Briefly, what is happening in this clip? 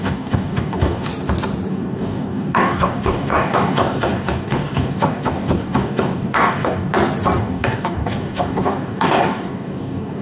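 Knife chopping fresh chicken breast into very small pieces.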